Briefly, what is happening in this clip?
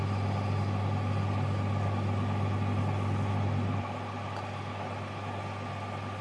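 Metal lathe running steadily, a low motor hum with a steady higher whine, while an end mill held in the tailstock drill chuck bores into the centre of an aluminium piston blank.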